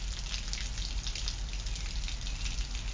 Rue de la Fontaine, Esch-sur-Alzette, Luxemburg - river Alzette, inflow, dripping water
The river Alzette was covered in the 1910s in order to create a new city center on top of it. 100m west the river comes out from the underground, flowing in a concrete canal. Water inflow from a nearby pond.
(Sony PCM D50, Primo EM272)